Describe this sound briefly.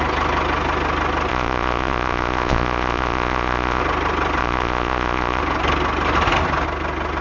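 Diesel tractor engine running steadily with a fast knocking beat, the sound of the model tractor driving.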